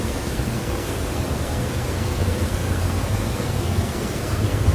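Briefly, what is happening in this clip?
Steady low rumble and hiss of room and microphone noise with a faint steady hum.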